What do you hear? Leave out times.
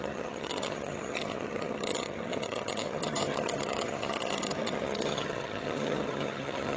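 Skateboard wheels rolling steadily over street asphalt, with scattered clicks from bumps and cracks in the road.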